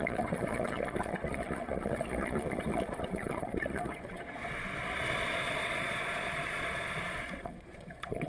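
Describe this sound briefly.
Scuba regulator breathing heard underwater.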